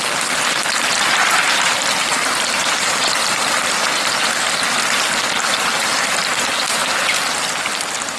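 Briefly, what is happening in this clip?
Bacon frying in grease in a cast iron skillet over a campfire.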